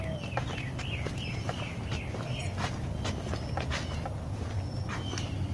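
Footsteps on a concrete driveway, with a bird's short, falling chirps repeating in quick series in the background.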